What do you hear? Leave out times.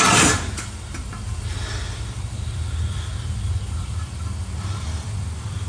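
Steady low hum.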